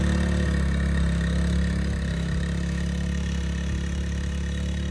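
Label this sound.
ATV engine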